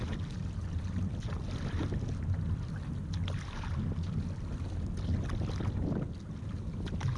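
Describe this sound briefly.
Surfski paddle strokes, the blade catching and splashing in the water on alternate sides in a repeated rhythm, with water rushing along the hull. Wind buffets the microphone throughout.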